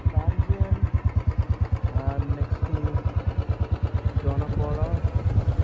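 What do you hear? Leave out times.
A Royal Enfield motorcycle engine running under way, a fast, even low thumping.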